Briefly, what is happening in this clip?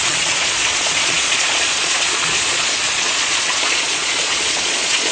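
Heavy rain pouring steadily onto leaves and a waterlogged path, a constant even hiss.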